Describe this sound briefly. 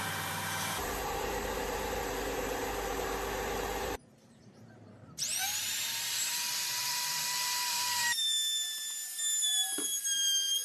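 A Ryobi belt and disc sander runs as the edge of a round wooden tabletop is sanded.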